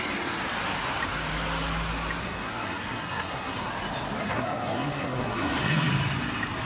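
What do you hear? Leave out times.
Street traffic and a passing tram.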